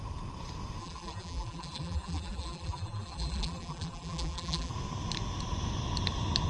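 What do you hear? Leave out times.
A garden-scale freight train passes close by on the near track.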